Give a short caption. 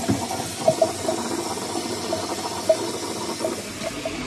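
Bathroom sink tap running steadily.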